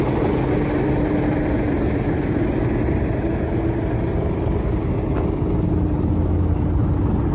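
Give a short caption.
Diesel engine of a 1977 Caterpillar D8K crawler dozer running loudly.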